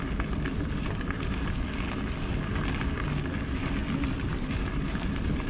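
Bicycle rolling along the trail: a steady crackling hiss of the tyres with scattered small ticks.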